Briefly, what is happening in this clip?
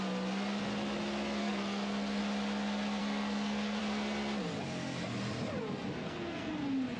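Supercharged race car engine revving in short rising-and-falling bursts.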